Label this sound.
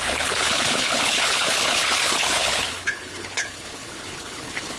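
pouring water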